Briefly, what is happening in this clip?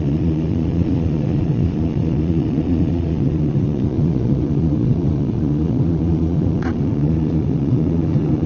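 Cabin noise of an Airbus A320-family jet airliner climbing after takeoff: a steady, loud rumble of the engines and airflow.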